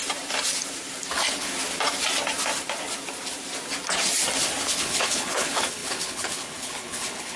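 Hands rolling filled dough into a rope on a wooden board: faint, irregular soft taps and rustles of fingers on dough and board, a couple of them a little sharper.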